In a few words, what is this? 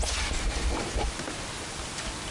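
wind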